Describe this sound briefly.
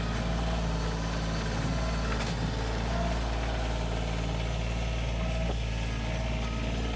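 Compact tractor's diesel engine running steadily while the front loader digs with a stump bucket.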